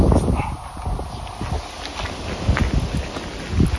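Footsteps walking on a fine gravel path, about two steps a second.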